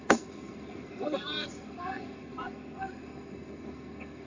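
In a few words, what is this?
cricket bat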